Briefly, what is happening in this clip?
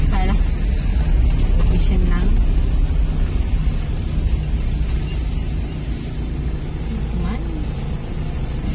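Steady low rumble of a car driving slowly, with faint voices mixed in.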